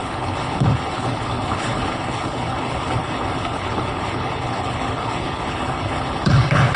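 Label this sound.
knife chopping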